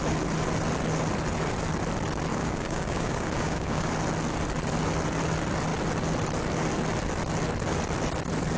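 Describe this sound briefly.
Steady engine and propeller drone of a light aircraft in flight, mixed with rushing air.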